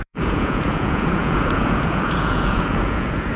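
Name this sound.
ambient noise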